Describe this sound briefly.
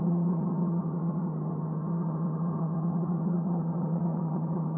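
Large gong played continuously in a three-gong set: a dense, steady wash of ringing tones over a strong low hum.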